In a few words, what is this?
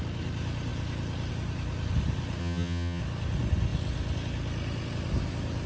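chainsaw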